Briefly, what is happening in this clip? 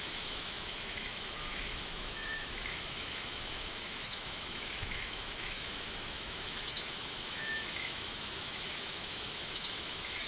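Forest ambience: a steady, high-pitched insect drone.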